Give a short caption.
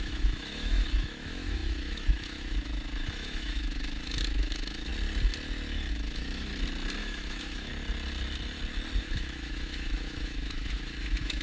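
New KTM EXC two-stroke enduro motorcycle engine being run in, riding at low revs under changing throttle.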